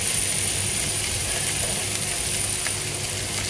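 Minced garlic, dried chillies and julienned ginger sizzling gently in hot oil in a frying pan, stirred with a wooden spatula.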